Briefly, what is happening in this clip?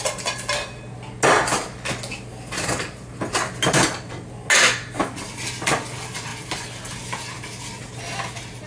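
Yellow metal kettle with paper slips inside shaken.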